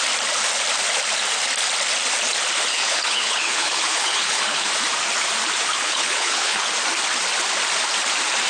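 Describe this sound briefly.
Water of a karst spring resurgence running as a shallow stream over stones: a steady rushing and gurgling.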